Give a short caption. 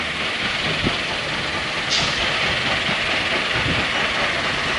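A steady rushing rumble that slowly grows louder.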